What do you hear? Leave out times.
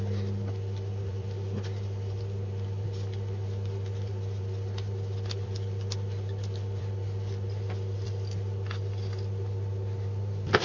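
Light clicks and taps of small wooden and metal parts being handled and fitted together on a homemade drill bit sharpening jig.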